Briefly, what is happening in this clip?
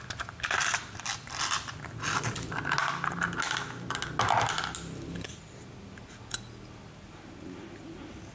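A clear plastic case and an eyeshadow compact being handled, with sharp clicks, rattles and knocks.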